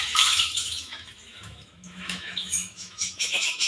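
Water splashing and trickling as a toddler is bathed from a bucket, fading over the first second. Toward the end, a bar of soap is rubbed over wet skin in quick repeated strokes.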